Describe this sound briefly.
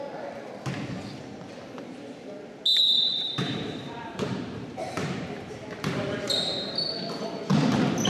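Basketball bouncing on a hardwood gym floor, mixed with scattered voices, all echoing in a large gym.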